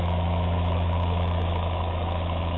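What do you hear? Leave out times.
Farm tractor engine running steadily, loud and close.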